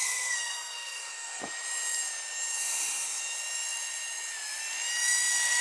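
Small 1S brushed-motor foam flying wing's motor and propeller whining at a steady high pitch, dipping slightly now and then, growing louder near the end and then falling away sharply.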